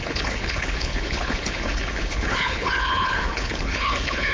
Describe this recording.
Eversten Holz, Oldenburg, annual kids marathon, kids running-by, (Sony PCM D50, Primo EM172)